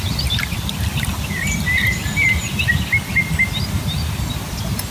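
A few faint splashes from a hooked tench at the surface right at the start, over a steady low rumble. In the middle a bird calls a quick run of about six short chirps.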